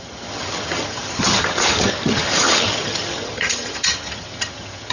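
Hands handling and fitting small screws onto a Huter BS-45 chainsaw muffler: a short stretch of scraping and rustling, then a few light clicks, the sharpest about four seconds in.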